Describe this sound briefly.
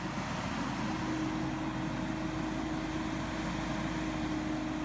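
Hurricane X3 stand-on leaf blower running at full power, its gas engine and large fan giving a loud, steady drone whose pitch dips slightly now and then as it blows leaves.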